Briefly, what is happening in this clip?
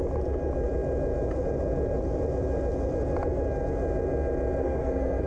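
Steady wind rumble and road noise on an action camera riding along on an e-bike.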